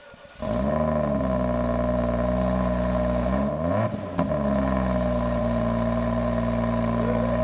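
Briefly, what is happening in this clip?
SUV engine heard at its exhaust tailpipe.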